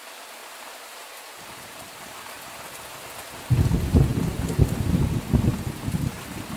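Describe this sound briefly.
Steady rain falling.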